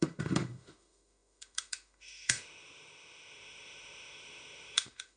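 Handheld butane torch clicked alight about two and a half seconds in, its flame hissing steadily for a couple of seconds before it clicks off. Before that, metal hand tools clatter loudly as they are set down on the bench.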